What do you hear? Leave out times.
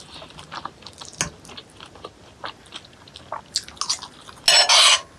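A person chewing a mouthful of peas, greens and chicken: soft, scattered smacks and crunches.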